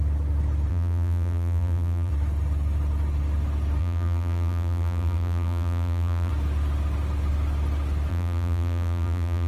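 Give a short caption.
Yanmar CA180 combine harvester's engine running at a steady speed, a constant low hum that does not change.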